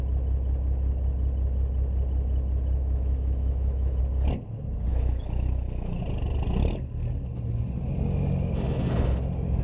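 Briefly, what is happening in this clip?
Caterpillar 3406E inline-six diesel of a 1998 Peterbilt 379, heard through 7-inch straight pipes while pulling a loaded trailer of about 100,000 lb gross. The exhaust drone rises and falls in pitch.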